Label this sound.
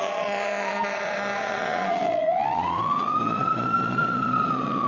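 fire truck siren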